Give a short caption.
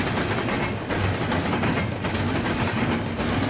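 Double-stack intermodal freight train rolling past at speed, its steel wheels clattering over the rail diamond and joints in a steady repeating rhythm under a continuous rumble of rolling cars.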